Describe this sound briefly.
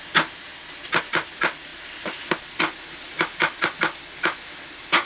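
Chef's knife slicing mushrooms on a plastic cutting board: sharp taps of the blade striking the board, coming in irregular runs of a few cuts with short pauses between.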